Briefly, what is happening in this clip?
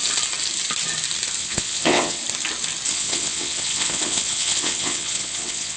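Sliced onions dropped into hot oil with chopped garlic in a frying pan, sizzling loudly as they are stirred with a spatula.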